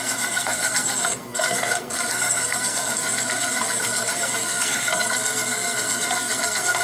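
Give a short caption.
Euler's Disk spinning and rolling on its mirror base, a fast continuous whirring rattle of the metal disk's edge against the glass.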